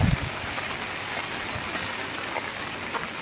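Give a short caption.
Steady rain falling on wet pavement.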